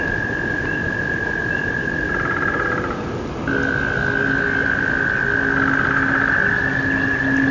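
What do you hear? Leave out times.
Frogs trilling.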